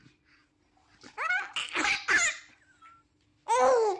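Infant laughing and babbling in a few short, high-pitched bursts from about a second in, with a louder voice starting just before the end.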